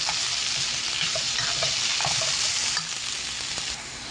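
Watermelon rind strips sizzling in oil in a frying pan, stirred with wooden chopsticks that tap and scrape against the pan every second or so. The sizzle drops noticeably quieter about four seconds in.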